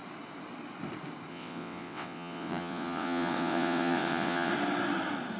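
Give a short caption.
Lodal side-loader garbage truck's diesel engine running steadily.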